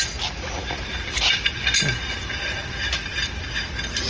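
A few light metallic clinks as a large steel C-clamp is handled and fitted against a brake caliper, over a steady low hum.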